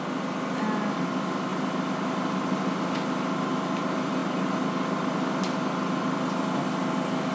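Steady background hum and hiss with a few constant tones in it, and a couple of faint ticks.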